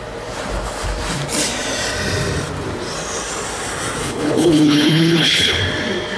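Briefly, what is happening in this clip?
A man breathing hard and straining.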